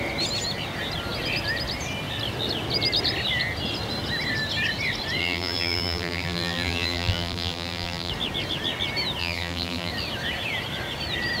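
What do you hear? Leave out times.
Many songbirds singing and chirping in a steady chorus of short, high notes and trills.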